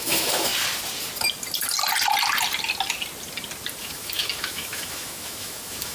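Milk being poured out to measure it, a faint liquid pour strongest about one and a half seconds in, followed by a few small drips.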